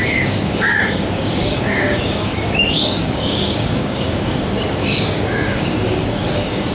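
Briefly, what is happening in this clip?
A busy chorus of many small birds chirping and twittering, short calls overlapping one another, over a steady background hiss.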